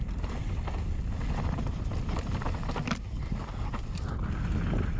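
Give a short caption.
Heavy wind noise on the microphone of a camera carried along on a fast mountain bike descent, over the constant clatter of the bike on rough trail.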